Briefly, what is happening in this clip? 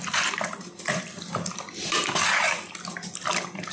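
Metal spoon stirring fish pieces through a wet spice marinade in a stainless steel bowl.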